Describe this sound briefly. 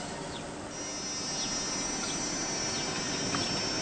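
Italian regional electric train passing close at about 80 km/h through a speed restriction.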